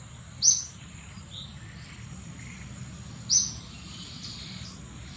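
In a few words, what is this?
bird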